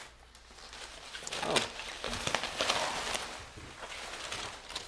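Packaging rustling, crinkling and scraping as a cardboard mystery box is opened and its contents handled, in irregular bursts.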